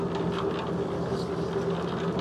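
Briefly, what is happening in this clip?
Small electric concrete mixer running with a steady hum as its drum turns a dry mix of sand and cement, with faint scrapes and ticks of shovels and sand being tipped into the drum.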